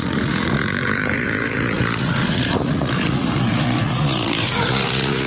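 Motocross dirt bikes' engines revving on the track, rising and falling in pitch, under a steady low rumble of wind buffeting the microphone.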